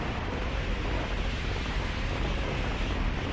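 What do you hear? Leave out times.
Massed artillery and Katyusha rocket-launcher barrage: a continuous heavy rumble of firing and explosions, with a few faint gliding whistles.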